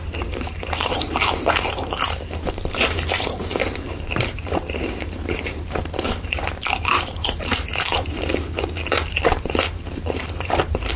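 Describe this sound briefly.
Close-miked biting and chewing of a yangnyeom (sweet-spicy sauced) fried chicken drumstick: a steady run of sharp clicks and crackles as the meat and coating are bitten and chewed.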